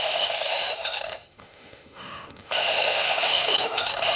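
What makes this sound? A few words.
alarm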